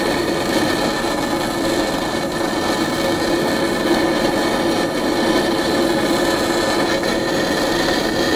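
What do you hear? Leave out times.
Handheld gas torch burning with a gentle flame, a steady hiss, as it warms the hub of a motorcycle's rear wheel.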